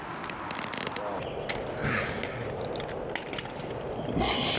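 Scuffing and knocking on rough concrete: many short clicks and scrapes over a steady rush of noise, growing louder near the end.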